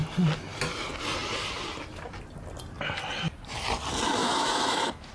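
A person slurping ramen noodles and broth in noisy slurps, with the loudest and longest slurp drawn in during the last two seconds.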